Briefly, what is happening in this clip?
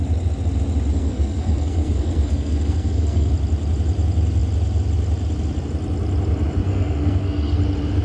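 Freight train of tank cars hauled by two GE diesel-electric locomotives working in multiple as it pulls out, giving a steady low engine rumble mixed with the rolling of the wagons.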